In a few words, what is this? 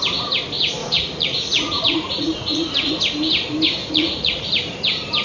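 wildlife chorus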